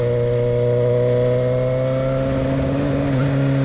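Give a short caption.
Motorcycle engine running steadily while the bike is under way, its pitch drifting gently up and down with the throttle.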